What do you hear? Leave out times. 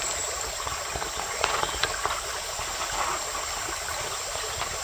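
Steady high-pitched insect chorus over trickling stream water.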